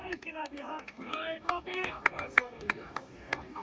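Scattered hand clapping from a few people, with distant shouting, as a goal is celebrated. The claps are sharp and irregular rather than one steady round of applause.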